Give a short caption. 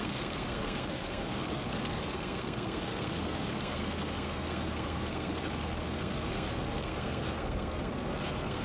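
Heavy rain falling on a moving car's roof and windscreen, heard from inside the cabin, over a steady engine and the hiss of tyres on the wet road.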